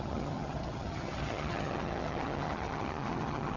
pebble beach near Poseidon Café, Palaiokastrites, Greece - ocean surf on pebble beach at palaiokastrites
Recorded on the pebble beach near Poseidon Café with a Sony PCM-M10